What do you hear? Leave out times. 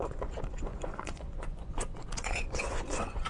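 Close-miked eating of steamed shellfish meat.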